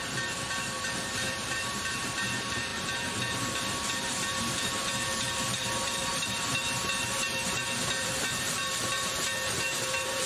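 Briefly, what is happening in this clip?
Union Pacific 3985, a 4-6-6-4 articulated steam locomotive, approaching under steam and drawing alongside.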